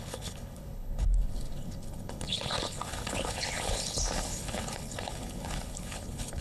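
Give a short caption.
Fresh blocks of Sports Chalk gym chalk crunched and snapped apart by hand.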